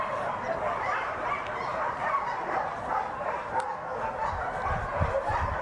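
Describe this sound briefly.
Many dogs barking and yelping at once in a dense, unbroken chorus, as from a dog shelter's kennels.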